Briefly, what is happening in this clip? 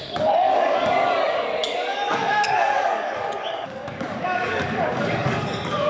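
Basketballs bouncing on a hardwood gym floor during drills, sharp knocks echoing in a large hall, with players' and coaches' voices calling out over them.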